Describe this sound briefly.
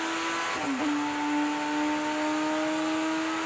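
Turbocharged Honda CBR1000RR inline-four engine of a land speed motorcycle making a full-throttle pull on a chassis dyno. Revs climb steadily through the gears.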